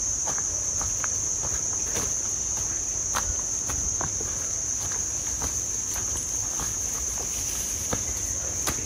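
A steady, high-pitched insect chorus, with irregular footsteps and light crackles on a leaf-littered dirt path.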